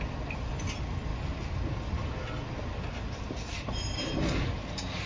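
Metal scraping and light clinks from hands working at a rear disc brake caliper and its brake pad, with a brief high metallic squeak about four seconds in.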